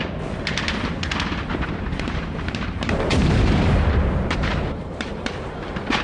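Battle-reenactment gunfire: irregular sharp shots from blank-firing rifles, some near and some farther off, with a heavy pyrotechnic explosion about three seconds in whose low boom rolls on for about a second.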